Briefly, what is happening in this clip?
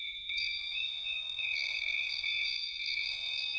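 Crickets chirping at night.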